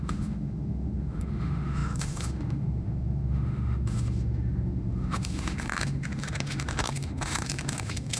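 Metal foil tape crinkling and crackling faintly as it is trimmed with a craft knife and folded over the edges of a tag, the crackles growing denser and sharper about five seconds in. A low steady hum runs underneath.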